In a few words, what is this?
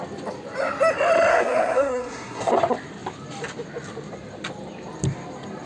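rooster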